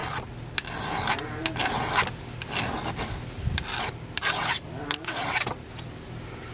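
Flat file rasping across a saw chain's rakers (depth gauges) through a depth-gauge guide, in about half a dozen short strokes, with light clicks between them. The rakers are being lowered after the cutters were sharpened.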